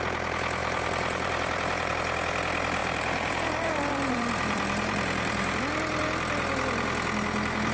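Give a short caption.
Ford 555C backhoe's Ford industrial diesel engine running steadily under load while the loader pushes snow. Its engine note shifts a few times as the revs change.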